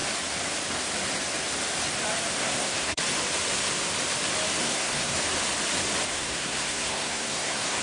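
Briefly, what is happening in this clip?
Waterfall.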